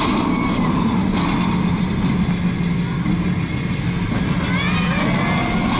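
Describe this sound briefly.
Bolliger & Mabillard inverted roller coaster train running at speed through its course, heard from a seat on the train: a steady roar of wheels on the steel track and rushing air.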